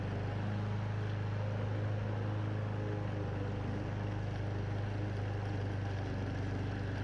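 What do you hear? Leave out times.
Toro Super Recycler walk-behind mower's Honda single-cylinder engine running steadily under load while it cuts moderately wet, tall grass, with a strong low hum.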